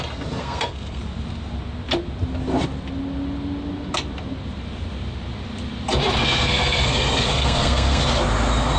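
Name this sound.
starter motor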